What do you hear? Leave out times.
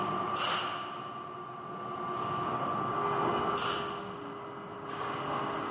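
Injection moulding machine running in a factory.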